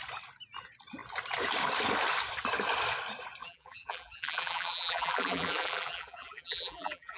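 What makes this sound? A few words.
fish splashing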